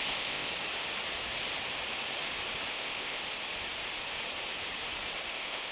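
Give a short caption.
Tall, narrow waterfall pouring down a rock face: a steady, even rush of falling water, strongest in its hissing upper range.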